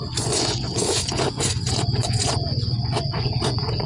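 Close-miked eating sounds: noodles slurped up, then chewing with many small wet clicks and smacks.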